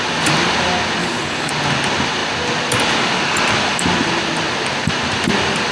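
Sparse computer keyboard keystrokes: faint clicks about a second apart over a steady hiss, with two louder knocks near the end.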